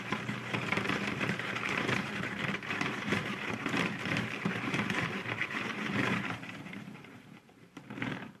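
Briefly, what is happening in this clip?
Tupperware salad spinner whirring and rattling as it is spun by hand, loaded with syrup-soaked fried qatayef.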